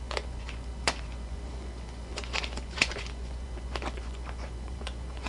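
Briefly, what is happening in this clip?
Scattered light clicks and ticks at irregular intervals, over a faint steady low hum.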